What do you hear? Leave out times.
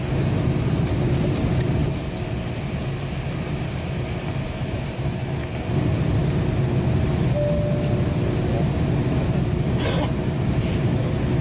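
Steady low drone inside the cabin of a parked Airbus A330-200: the airliner's air-conditioning and ventilation running.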